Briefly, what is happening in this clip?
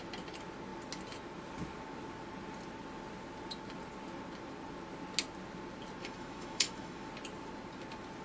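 Flush cutters snipping off excess resistor leads on a circuit board.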